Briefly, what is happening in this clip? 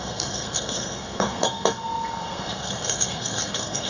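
Small bronze pieces clinking as a fresh bronze casting and loose bronze shot are handled.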